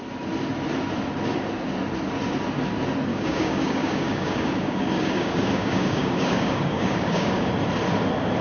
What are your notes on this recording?
Subway station Venloer Str./Gürtel. recorded july 4th, 2008. project: "hasenbrot - a private sound diary"